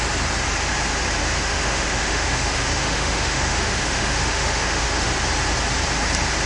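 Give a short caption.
Steady low rumble and hiss inside a car's cabin: the vehicle's road and engine noise, unchanging throughout.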